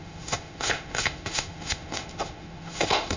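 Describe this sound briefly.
A deck of oracle cards shuffled by hand, the cards clicking and slapping against each other in irregular snaps.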